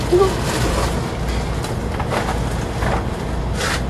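Potting soil being scooped and scraped out of a plastic tub by hand and with a small plastic pot: three or four short gritty scrapes in the second half, over a steady low rumble of wind or background noise.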